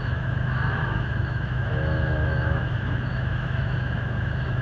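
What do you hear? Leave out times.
Cattle barn ambience: a steady low hum and background noise as steers feed on hay.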